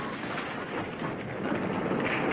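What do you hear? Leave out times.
Wooden house burning: a steady, dense crackle of fire.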